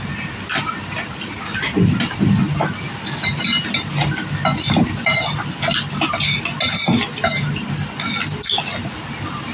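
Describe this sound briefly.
Chopsticks, a spoon and a fork clicking and scraping against a plate in scattered, irregular taps while someone eats noodles and chicken wings, with quiet chewing in between.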